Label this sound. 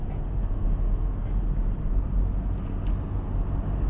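vending machine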